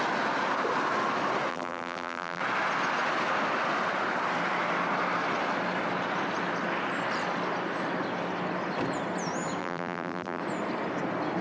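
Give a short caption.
Jet noise from a Boeing 777-300ER's two GE90-115B turbofans on final approach.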